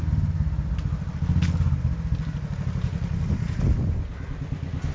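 A small engine running steadily close by: a low, even hum with a fast pulse.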